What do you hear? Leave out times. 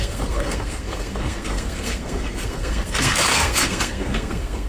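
A house and its contents rattling in an earthquake: a steady deep rumble under many small clicks and clatters.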